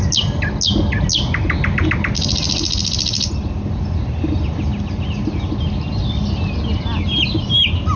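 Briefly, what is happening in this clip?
Small birds chirping, with short calls, quick rising and falling whistles and rapid trills coming again and again, over the steady low rumble of a car driving.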